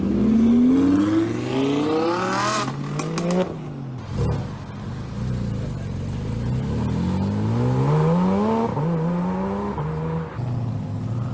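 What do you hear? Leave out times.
Supercar engines pulling away hard: a V10 Audi R8 revs up in one long rising sweep that ends in a short cluster of sharp pops.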